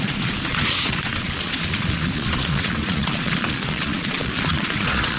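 Steady light patter of falling wet snow, many fine ticks over a soft hiss, with one brief rustle about half a second in.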